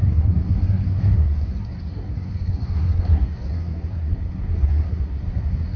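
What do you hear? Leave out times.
Volvo B8RLE bus's six-cylinder diesel engine and automatic transmission heard from inside the cabin.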